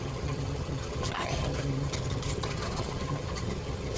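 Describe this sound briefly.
Utility shears cutting through a thick foam sheet.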